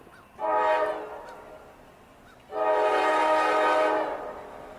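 Norfolk Southern freight locomotive's air horn sounding two blasts: a short one about half a second in, then a longer one a couple of seconds later, over the faint rumble of the approaching train.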